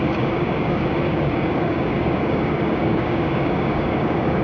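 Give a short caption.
Steady cabin noise inside a Boeing 737 in flight: the jet engines' drone and rushing airflow past the fuselage, unbroken.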